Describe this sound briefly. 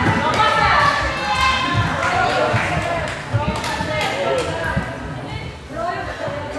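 Floorball players calling and shouting to each other, echoing in a large sports hall, with repeated sharp clacks of sticks striking the plastic ball and each other.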